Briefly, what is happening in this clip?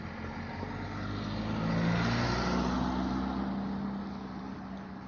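A motor vehicle drives past.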